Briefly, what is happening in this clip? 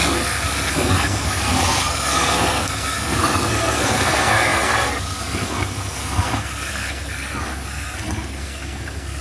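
Hydro-excavation vacuum truck running, really loud: a steady low engine-and-blower rumble under a rushing hiss of air and water, with scattered short knocks.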